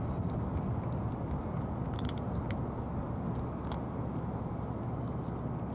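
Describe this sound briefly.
Cats crunching dry kibble.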